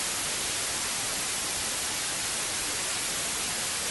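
Loud, steady hiss of analog television static, a white-noise 'snow' sound with no tones or rhythm in it.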